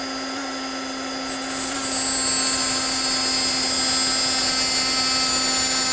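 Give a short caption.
A handheld rotary tool (a knockoff Dremel) running steadily with a cutoff wheel, grinding into a key to deepen the cut for its last pin.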